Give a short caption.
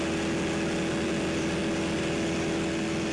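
Stinson 108 light aircraft's piston engine and propeller running steadily in flight, heard from inside the cabin: one constant drone that holds the same pitch and level throughout.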